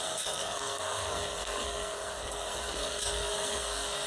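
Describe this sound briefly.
Electric pump of a battery-powered knapsack sprayer humming steadily as it sprays a fine mist.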